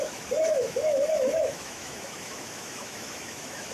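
Waterfall pouring steadily into a rocky pool. Over it, during the first second and a half or so, comes a loud wavering hooting call, several rising-and-falling notes.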